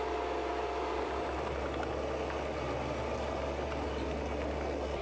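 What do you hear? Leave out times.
A tracked carrier's engine running steadily.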